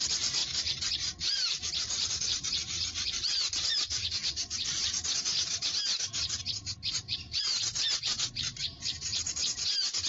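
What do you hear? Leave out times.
Bird-lure recording for small songbirds: loud, dense, high-pitched chattering and twittering of many small birds, quick repeated calls layered over one another with only brief dips.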